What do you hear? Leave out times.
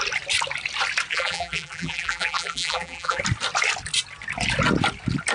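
Hands washing raw chicken liver in a metal pot of water: irregular splashing and sloshing.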